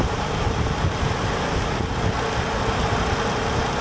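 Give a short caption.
Steady road noise of a vehicle in motion, with wind buffeting the microphone.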